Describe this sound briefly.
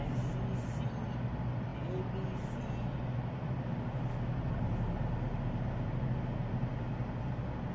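Semi-truck tractor's diesel engine running steadily while it drives slowly along the road, heard inside the cab with road noise.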